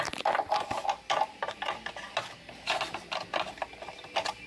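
Small plastic toy figures being handled on a plastic playset, tapping and clicking against its fence and pieces in irregular light clicks, several a second.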